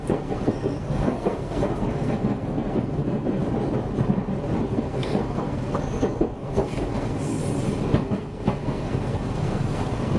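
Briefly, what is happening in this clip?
Running noise inside a JR Central 313 series 8000 subseries electric train, heard at the car end of KuHa 313-8502: a steady rumble with wheels clicking over rail joints.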